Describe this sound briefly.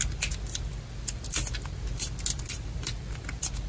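Folded origami paper strip crackling and crinkling as it is creased between the fingers.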